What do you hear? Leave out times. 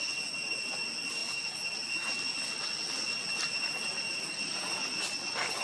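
Steady high-pitched insect drone over an even rustling hiss.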